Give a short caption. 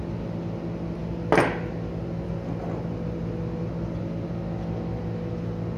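Chrome-plated gate valve extension sleeve set down on a hard table.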